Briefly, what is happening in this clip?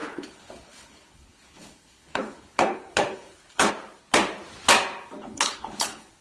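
Wooden mallet striking the poll of a hatchet set into a squared timber, chopping off waste wood.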